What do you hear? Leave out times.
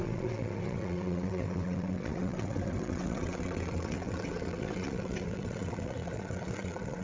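D12E diesel locomotive engine running hard and steadily, with a deep pulsing throb, growing a little louder as it nears.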